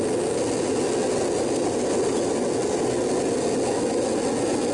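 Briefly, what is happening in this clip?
Homemade furnace running after lighting, its salvaged washer-dryer blower forcing air into the fire with a steady, loud whir and roar.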